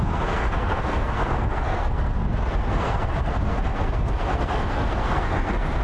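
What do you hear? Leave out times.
Wind buffeting the microphone over a steady, broad outdoor rumble, loud and unbroken, with no clear rise or fall of a passing jet.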